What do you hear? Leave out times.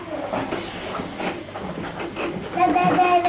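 Children's voices in a small room, indistinct, with scattered knocks and bumps over a steady background hum.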